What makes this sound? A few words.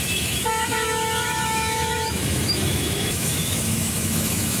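car horn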